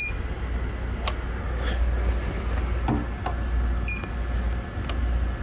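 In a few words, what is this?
thickness gauge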